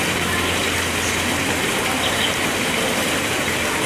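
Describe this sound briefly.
Steady wash of running water.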